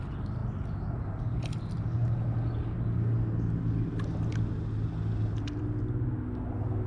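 Steady low drone of highway traffic, with a few short sharp clicks over it.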